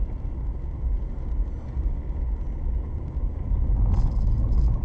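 Steady low rumble of a car on the move, with a brief hiss about four seconds in.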